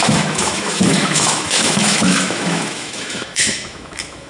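Liquid poured from a plastic can splashing over a bare engine block, for about three seconds. Then a sharp click and a smaller one about half a second later as a lighter is struck.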